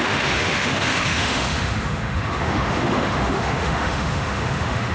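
Small waves washing onto the shore: one breaks and hisses loudly at the start, its wash fading over a couple of seconds into a steady sea hiss.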